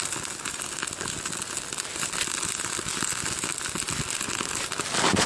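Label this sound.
campfire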